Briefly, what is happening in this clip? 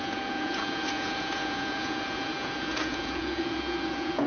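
Electric steam-raising blower, a 12-volt car heater motor with a homemade fan, running steadily on the chimney of a 5-inch gauge live steam locomotive to draw the fire. Several short bursts of metallic clinking and rattling come over it.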